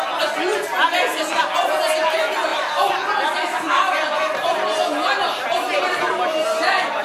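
Many voices praying aloud at once, overlapping with one another, with a woman's voice leading over a microphone and loudspeaker in the hall.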